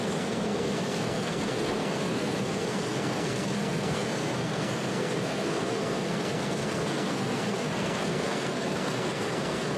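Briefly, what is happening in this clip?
Heavily loaded open coal wagons of a long freight train rolling past close by: a steady, loud running noise of wheels on the track.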